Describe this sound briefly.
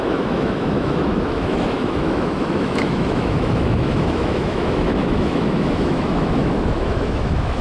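Sea surf washing over coastal rocks, with wind buffeting the microphone in a steady low rumble.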